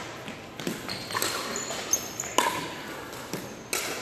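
Pickleball rally: paddles popping against the plastic ball, about four sharp echoing hits roughly a second apart, with brief sneaker squeaks on the hardwood floor between them.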